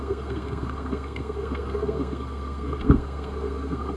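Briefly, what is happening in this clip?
Underwater ambience on a coral reef: a steady low hum with a faint steady whine, broken by scattered sharp clicks and pops.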